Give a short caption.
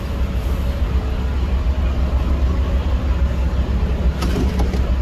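Ford E-150 van's engine idling steadily in neutral, heard from inside the van.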